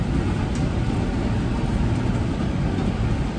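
Steady low rumble with a faint hiss: kitchen background noise, with one faint tick about half a second in.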